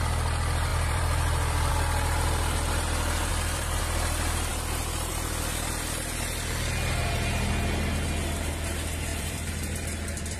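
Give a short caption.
Zetor 5011 tractor's three-cylinder diesel engine running steadily under load as it pulls a two-furrow mouldboard plough through grassland.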